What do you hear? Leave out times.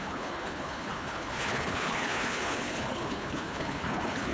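Small waves washing onto a pebble beach.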